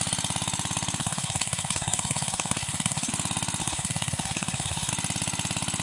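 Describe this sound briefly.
The 6.5 HP four-stroke petrol engine of a Greenleaf WP-30 water pump, running steadily.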